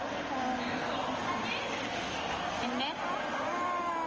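Short, high-pitched vocal sounds from a young child, heard over a steady murmur of background noise.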